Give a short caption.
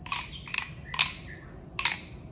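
Hula sticks struck together by dancers.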